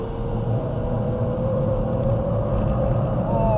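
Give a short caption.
Mercedes-AMG C63's V8 engine heard from inside the cabin, running hard on track under varying throttle.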